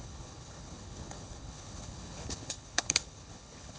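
Small fire of burning clothes and wood on an ash pile, with a low steady rush of flame and wind and a few sharp crackling pops, four close together about three seconds in.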